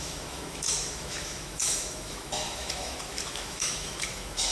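Close-miked mouth sounds of eating fruit: a handful of short, sharp, wet lip-smacking clicks, the loudest about two seconds in, over a steady low background hum.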